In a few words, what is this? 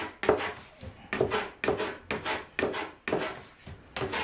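hand plane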